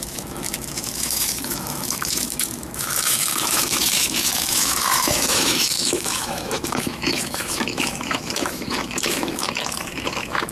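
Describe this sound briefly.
Close-miked eating of noodles wrapped in dry, unseasoned laver (gim).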